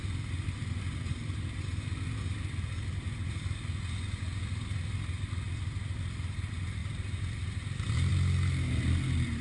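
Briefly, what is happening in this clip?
Side-by-side UTV engine running under way on a rough trail, heard from the driver's seat.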